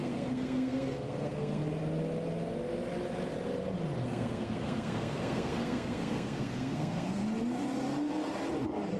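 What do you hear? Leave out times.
BMW F10 M5's twin-turbo V8 through an Akrapovic exhaust, driving and accelerating over city traffic noise.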